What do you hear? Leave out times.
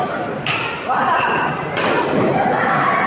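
Badminton rally in a hall.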